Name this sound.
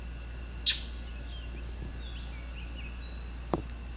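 cat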